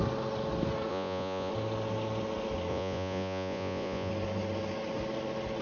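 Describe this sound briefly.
A heavy truck's diesel engine running steadily at idle, a constant droning hum.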